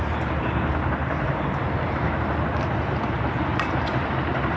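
Steady low outdoor rumble with no speech, and a single sharp pop of a tennis ball being struck or bouncing on the hard court near the end.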